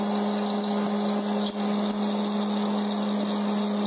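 Electric hot-air popcorn popper running: a steady motor hum under the rush of the blowing hot air, with the popping nearly finished. One faint click comes about two seconds in.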